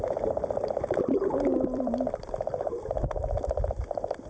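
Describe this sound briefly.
Underwater sound picked up through a camera housing: muffled water noise and gurgling, with a steady buzzing hum and deep rumbling surges several times.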